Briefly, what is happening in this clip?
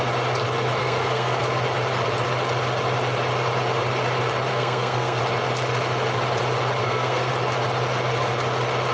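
A steady low mechanical hum, with a few light knocks and clicks from hands working seasoned chicken pieces in a plastic mixing bowl.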